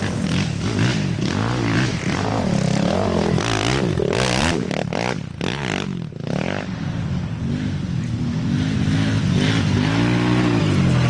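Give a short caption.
Racing quad (ATV) engines revving hard and dropping off, pitch rising and falling with the throttle, as the quads ride one after another through rutted sand and dirt.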